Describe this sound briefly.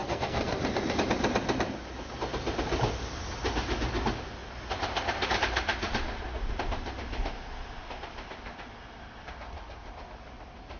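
Freight train passing.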